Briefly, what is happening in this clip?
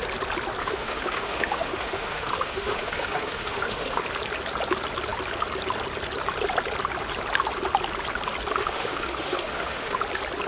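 Small creek running over rocks in a low cascade: a steady rush of water with many small splashes.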